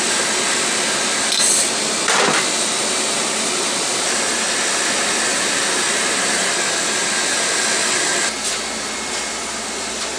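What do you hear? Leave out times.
Cotton candy machine running with a steady hum as its spinner head turns, for most of the clip.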